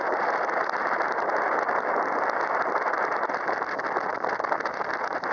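Small river cruise boat underway: a steady rush of engine and water noise mixed with wind on the microphone.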